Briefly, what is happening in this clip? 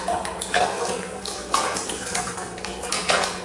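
Water splashing and sloshing irregularly in a plastic trough, churned by a homemade neodymium-magnet piston engine with a copper drive coil, over a steady low hum.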